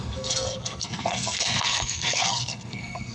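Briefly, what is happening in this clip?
Wooden stick scraping and prodding loose soil in a plastic polybag to loosen it: scattered short scratches and rustles.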